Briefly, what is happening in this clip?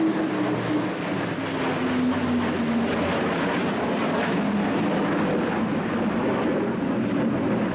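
Airbus A400M turboprop transport and two Panavia Tornado jets flying past in refuelling formation: a loud, steady aircraft roar.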